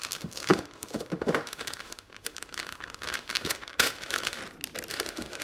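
Large metallized anti-static shielding bag crinkling and rustling as it is handled around a boxed device, a dense run of irregular crackles.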